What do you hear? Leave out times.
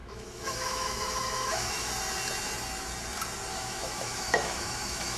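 A few light knocks and clicks.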